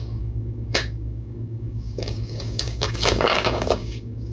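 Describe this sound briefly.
Playing cards being handled.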